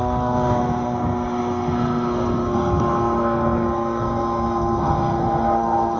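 Engine of a radio-controlled aerobatic model airplane in flight, a steady drone with its pitch drifting only slightly as it flies the aerobatic sequence.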